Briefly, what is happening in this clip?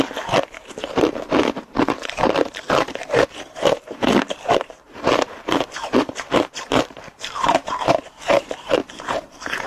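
Hard ice being bitten and chewed up close, a dense run of loud cracking crunches, with a metal spoon scraping and scooping through crushed ice in a plastic tub at times.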